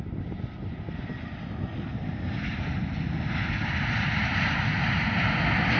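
Airbus A320 jet engines running during a landing rollout: a steady low rumble with a rushing hiss. The sound grows louder about two to three seconds in, when the engines spool up after touchdown.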